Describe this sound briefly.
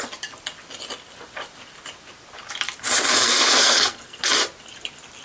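Close-up eating sounds: spicy cold bibimmyeon noodles and beef brisket being slurped and chewed. There are four loud slurps.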